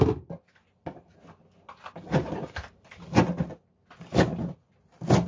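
Kitchen knife chopping through a bunch of garlic chives onto a plastic cutting board: about five sharp chops, roughly one a second.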